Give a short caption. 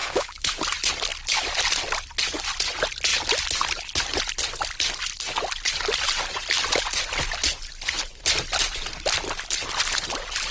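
Water splashing.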